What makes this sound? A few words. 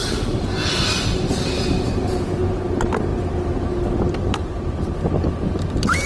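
cordless drill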